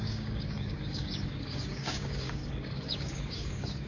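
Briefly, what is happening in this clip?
Small birds chirping busily over a steady low rumble of outdoor background noise.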